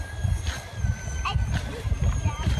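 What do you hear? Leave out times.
Wind buffeting the microphone in gusts.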